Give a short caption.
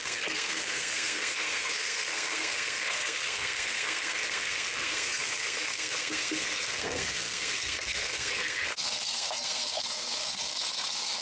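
Chopped bacon sizzling as it fries in a pot, with a silicone spatula stirring and scraping through it.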